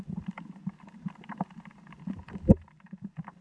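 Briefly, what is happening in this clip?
Muffled underwater sound: a steady low rumble broken by irregular sharp cracks and knocks, several of them loud, such as urchin shells being smashed on the reef.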